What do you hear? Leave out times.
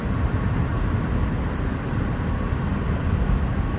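Road noise inside a moving car's cabin: a steady low rumble from tyres and engine at cruising speed.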